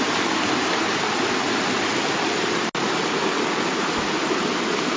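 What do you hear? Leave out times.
Fast mountain stream rushing over rocks and boulders, a loud, steady wash of water.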